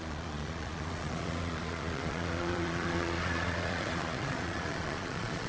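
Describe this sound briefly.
Road traffic noise.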